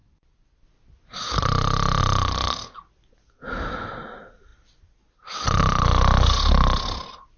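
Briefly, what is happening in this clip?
A person snoring in slow, even rhythm.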